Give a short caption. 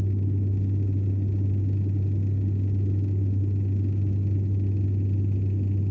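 Steady low drone of an airliner cabin in flight.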